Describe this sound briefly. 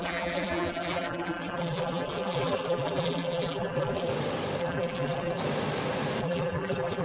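Engines of old farm tractors running steadily as several drive past one after another, the engine note shifting as each one goes by.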